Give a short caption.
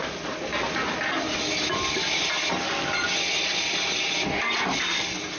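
Envipco ULTRA 48 reverse vending machine running as containers are fed in, with bottles and cans rattling and clinking through its intake.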